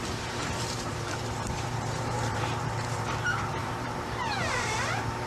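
A door's hinges squeaking as it swings open and then shut: a short high gliding squeak just after the start and a longer one falling and rising again about four and a half seconds in, over a steady low hum.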